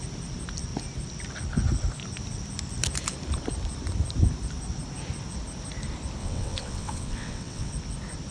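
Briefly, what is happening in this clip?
Wind buffeting the microphone in a steady low rumble, with scattered small pops and splashes of fish taking floating food at the pond's surface.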